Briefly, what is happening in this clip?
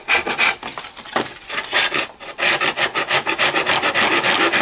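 Hand saw cutting through dry split bamboo in long runs of fast strokes, broken by short pauses and shorter bursts of sawing.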